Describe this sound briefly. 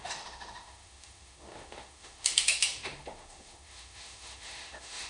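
Metal clicks and clinks of a socket wrench working the castle nut on a Dana 44 steering knuckle's ball joint stud.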